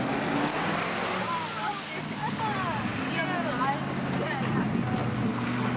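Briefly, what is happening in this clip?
A 4x4's engine revving hard as it ploughs through deep mud and standing water, heard from inside the cab, with the noise of water and mud splashing against the body and windshield.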